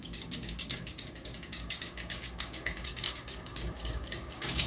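Quick, irregular light clicks of a craft knife tip tapping on the film-covered canvas of a diamond painting kit. The knife is pricking the air bubbles trapped between the canvas and its glue so that they flatten out.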